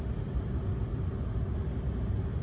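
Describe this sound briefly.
Steady airliner cabin noise on descent: a low rumble of the engines and rushing air, with a steady hum running through it.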